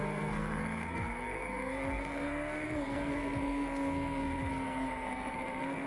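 A 1000cc JSB1000 superbike engine heard from an onboard camera, running hard under acceleration with its pitch climbing slowly. About two and a half seconds in there is an upshift where the pitch drops briefly, then it holds at a high steady note.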